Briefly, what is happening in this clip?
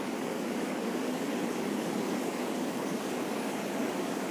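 Floodwater gushing through a dam's sluice gate and churning white against its masonry walls: a loud, steady rush of turbulent water with no let-up.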